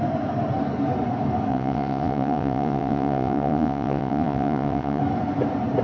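Steady low rushing of a burner under a kadai of deep-frying oil, with the oil bubbling around litti as they fry.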